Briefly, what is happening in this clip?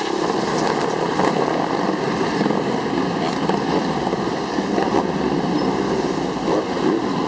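A long column of motorcycles riding past one after another: a steady din of many engines, revs rising and falling, with tyres hissing on the wet road.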